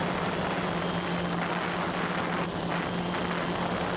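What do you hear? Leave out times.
Small drone's electric motors and propellers running in flight, heard from the camera on board: a steady buzzing hum over a rushing hiss.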